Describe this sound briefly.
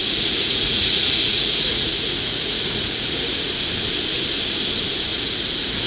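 Steady rushing noise of wind and ocean surf, with no distinct calls or other sudden sounds.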